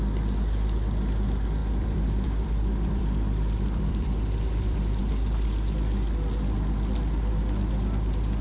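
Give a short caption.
Fishing trawler's engine running with a steady deep drone, over the splash and rush of seawater streaming out of the hoisted cod end of the trawl net into the sea.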